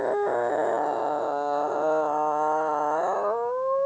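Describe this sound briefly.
A woman's long, drawn-out vocal noise made with the mouth, like a howl or whine.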